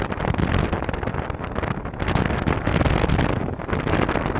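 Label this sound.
wind noise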